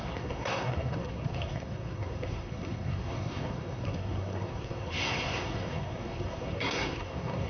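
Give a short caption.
A pot of thick cream stew bubbling at a simmer.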